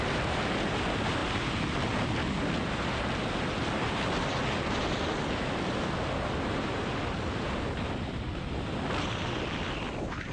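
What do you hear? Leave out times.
Steady rushing wind on an action camera's microphone from riding a motorcycle at speed on an open road, with no engine note standing out.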